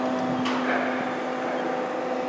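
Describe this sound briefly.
Crane running with a steady hum while it swings a suspended load.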